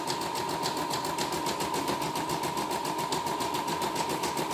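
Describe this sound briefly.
CNY computerized embroidery machine stitching a pattern in its hoop: rapid, even needle strokes over a steady motor hum, in a test run after servicing.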